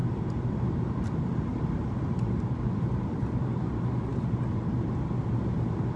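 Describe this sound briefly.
Steady cabin noise inside a Boeing 737-800 in flight: the even rush of airflow and engines with a constant low hum.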